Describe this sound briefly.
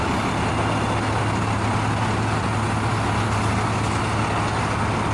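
Cummins 5.9-litre diesel engine of a Ford F800 truck running steadily while it drives the hydraulics of the aerial bucket boom.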